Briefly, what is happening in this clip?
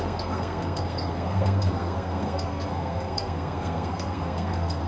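Plastic cling wrap crinkling in small clicks and crackles as hands press it loosely over a glass measuring cup.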